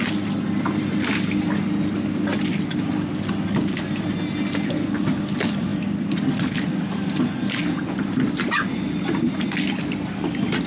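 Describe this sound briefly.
Small waves lapping and slapping against the hull of an anchored boat, in short irregular slaps over a steady low hum.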